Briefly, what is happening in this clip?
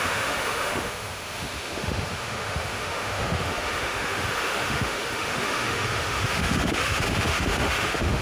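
Heavy wind-driven rain and strong gusting wind of a tropical-depression storm, with wind buffeting the phone's microphone.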